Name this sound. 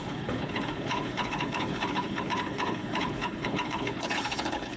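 drill press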